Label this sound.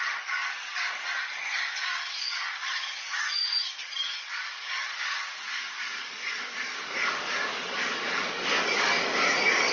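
steam locomotive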